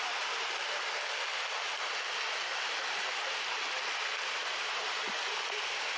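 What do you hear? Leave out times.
Steady rain, an even hiss.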